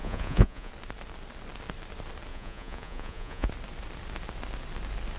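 Hiss and crackle of a worn early-1930s optical film soundtrack, with one sharp thump about three-quarters of half a second in and a fainter click a little after the middle.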